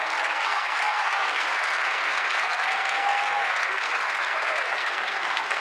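Theatre audience applauding steadily, with a few voices cheering over the clapping.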